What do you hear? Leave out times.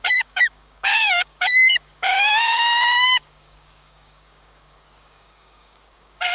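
A bird of prey calling.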